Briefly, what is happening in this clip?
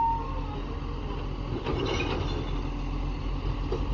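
Side-loading garbage truck's diesel engine running as the truck creeps between kerbside bins.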